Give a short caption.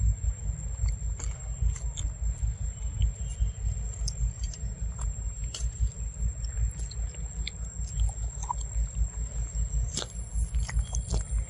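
Macaques chewing ripe fruit right at the microphone: irregular wet smacks and small crunching clicks over a steady low rumble.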